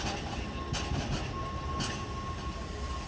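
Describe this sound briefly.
Taipei Metro train running through depot track and points: a steady rumble with sharp clicks as the wheels cross rail joints and switches, and a thin steady whine that comes and goes.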